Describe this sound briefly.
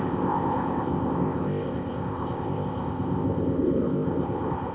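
Diesel-electric freight locomotives running steadily under heavy load, with loaded coal trains slowly climbing a 1% grade, mixed with the rumble of loaded coal cars rolling past on the rails. A steady, even hum with no changes.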